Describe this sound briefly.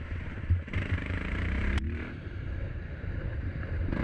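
Dirt bike engine running under varying throttle while riding a sandy single-track trail, with scraping and clattering.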